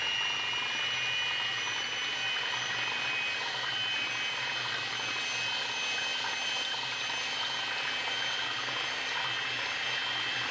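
Electric hand mixer running steadily, its twin beaters whisking a runny mango-custard and cream mixture in a steel bowl. The motor gives a steady high whine that creeps slightly higher near the end.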